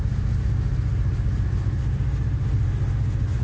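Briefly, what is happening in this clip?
Diesel locomotive engine running steadily under way, heard from inside the cab as a loud, deep drone.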